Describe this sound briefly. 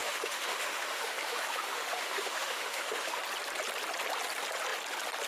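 Water in a nano reef aquarium trickling steadily, a constant rushing hiss of circulating water.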